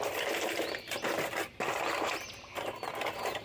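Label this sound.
plastic packaging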